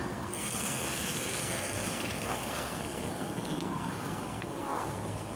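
Barbecue-sauced chicken sizzling faintly over charcoal on a Weber kettle grill: a steady soft hiss, with a faint tick now and then.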